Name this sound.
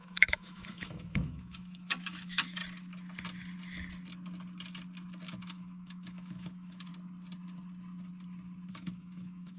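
hum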